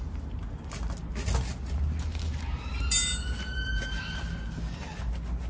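An exhaust mounting spring is pulled onto its hook and snaps into place with a sharp click about three seconds in, and the coil spring rings briefly afterwards. A lighter metal click comes a second or so earlier.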